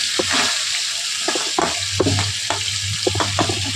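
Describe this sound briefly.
Soya chunks and vegetable masala sizzling in oil in a wok, with a metal slotted spoon scraping and clinking against the pan as they are stirred.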